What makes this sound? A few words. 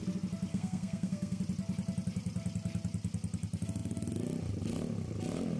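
scooter exhaust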